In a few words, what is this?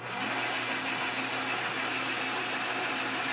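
lathe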